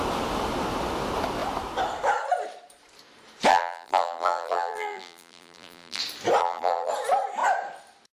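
Steady wind and surf noise on the microphone, cut off suddenly about two seconds in. Then a dog barks repeatedly, about a dozen barks over the last five seconds.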